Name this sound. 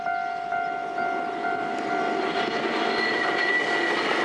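train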